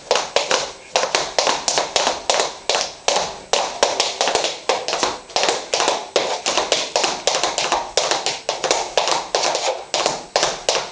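Hard-soled leather shoes tapping out a quick, even dance rhythm on a laminate floor, about four taps a second.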